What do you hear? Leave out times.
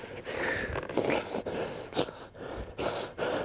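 A man breathing hard and sniffling right at the microphone.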